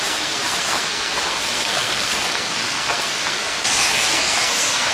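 Fabric of a one-touch pop-up tent rustling as it is folded and packed, over a steady rushing hiss. About three and a half seconds in, a louder, brighter swish as the storage bag is pulled down over the folded tent.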